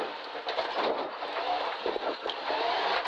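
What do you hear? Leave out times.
Rally car engine and drivetrain heard from inside the cabin.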